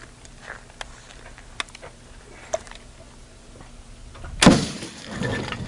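A single 12-gauge shotgun blast from a Mossberg Maverick 88 pump-action, about four and a half seconds in, followed by an echo that dies away over about a second and a half.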